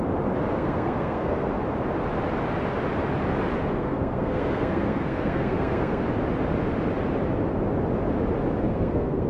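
Storm wind blowing steadily: a deep, unbroken rushing noise.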